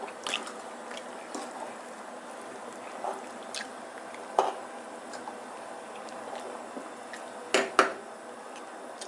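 Pot of water at a rolling boil, bubbling steadily as spaghetti is stirred in it with a fork. The fork clinks against the pot several times, loudest in two quick taps about seven and a half seconds in.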